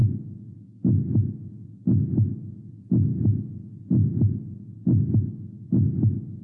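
Heartbeat: a steady double thump, lub-dub, repeating about once a second, about seven beats in all.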